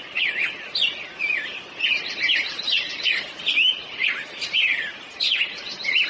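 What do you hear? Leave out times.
Several birds singing together.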